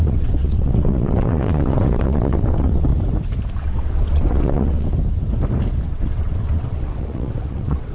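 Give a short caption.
Wind buffeting the microphone on a boat at sea, over the wash of the waves.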